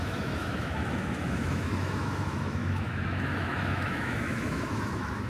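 Steady low rumble of motor-vehicle traffic, swelling in the middle and easing off toward the end. The sound cuts out for an instant just after the start.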